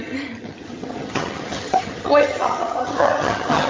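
People's voices and laughter, with one sharp smack just under two seconds in.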